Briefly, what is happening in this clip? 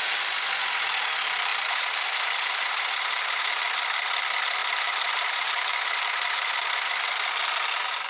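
Caterpillar 3176 inline-six diesel truck engine idling steadily, heard up close in the engine bay.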